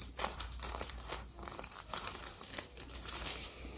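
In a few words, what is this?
rustling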